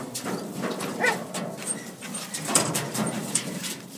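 Working kelpie barking several times in short sharp bursts at sheep packed in a metal yard race, with the sheep clattering against the steel panels.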